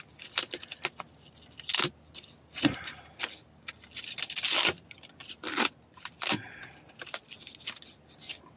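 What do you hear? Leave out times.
Hands fitting a triangle frame battery in its fabric bag onto an e-bike frame and working its straps: scattered clicks and rustling, with several short rasping rips.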